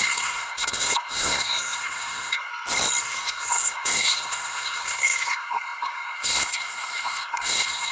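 Wood lathe spinning a wooden handle blank while a turning tool cuts it, making a series of short scraping cuts at irregular intervals over a steady high whine.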